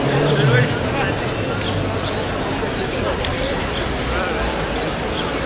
Pl. Saint-Georges, Toulouse, France - Saint-Georges
street, square, bar, birds, city noise .
Captation : ZOOMH6
France métropolitaine, France, 11 June, ~18:00